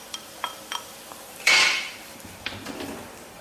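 A utensil knocking against a ceramic bowl: a few light clinks, then one louder ringing clink about one and a half seconds in.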